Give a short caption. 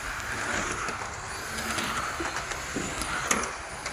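Electric 1/10-scale RC touring cars with 13.5-turn brushless motors racing, their motor whine and tyre hiss swelling and fading as they pass.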